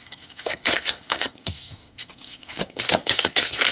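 A deck of tarot cards being shuffled by hand: quick runs of crisp card snaps and flicks, one spell about a second in and another from about three seconds on, with a quieter pause between.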